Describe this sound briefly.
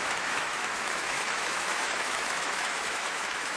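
Concert audience applauding steadily.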